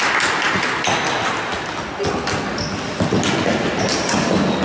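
Floorball game play in a large sports hall: plastic sticks clicking against the ball and each other in a quick irregular patter, with a few short high squeaks and hall echo.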